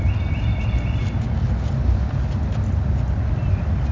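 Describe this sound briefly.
A ridden molly mule's hooves striking soft dirt footing in an irregular series of dull steps, over a steady low rumble.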